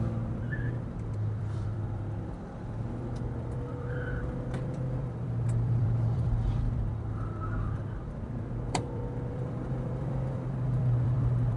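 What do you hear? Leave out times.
Car engine and road noise heard from inside the cabin while driving briskly through bends, the engine drone stepping up and down in pitch as the car accelerates and changes gear. Short squeals are heard several times.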